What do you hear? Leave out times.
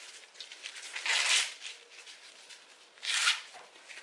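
Green husks being torn down off a fresh ear of sweet corn by hand.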